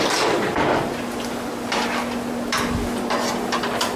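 Cutlery clattering as a spoon is fished out of a kitchen drawer, the loudest clack about a second in, followed by scattered light clicks and knocks of utensils and a plate. A faint steady hum runs underneath from about a second in.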